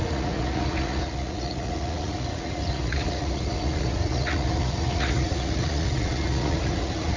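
Steady low outdoor background rumble with a faint hum, broken by a few short, high chirps or squeaks.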